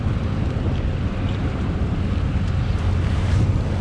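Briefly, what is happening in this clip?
Steady wind buffeting the microphone on a small open boat, over choppy harbour water.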